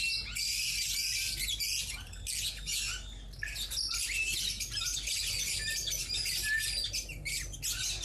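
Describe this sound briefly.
A flock of small aviary parrots, lovebirds, chattering continuously with shrill chirps and squawks, many birds calling over one another.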